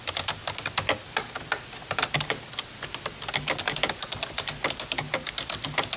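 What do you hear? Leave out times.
Typing on a HAVIT X1 mechanical gaming keyboard, heard close to the keys: a fast, uneven run of keystroke clicks with a few brief pauses. It has a normal key tone, without a loud clicky switch sound.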